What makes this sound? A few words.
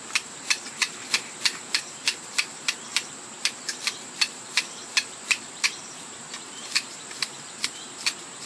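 impacts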